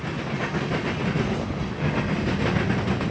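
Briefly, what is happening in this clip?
Freight cars of a manifest train, mostly tank cars with a covered hopper, rolling past at speed.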